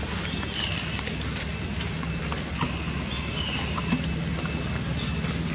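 Outdoor ambience: a steady low hum with scattered light clicks and ticks, and two short high chirps, one about half a second in and one midway.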